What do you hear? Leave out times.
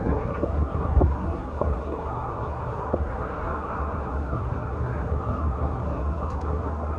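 A large flock of chickens clucking together: a steady din of many overlapping calls.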